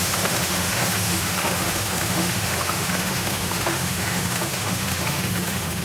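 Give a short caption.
Shrimp deep-frying in hot oil: a steady sizzle with scattered small pops, over a low steady hum.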